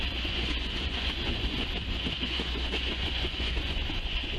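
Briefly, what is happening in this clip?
Freight train of tank cars rolling past at trackside: a steady, loud noise of steel wheels running on the rails, unbroken throughout.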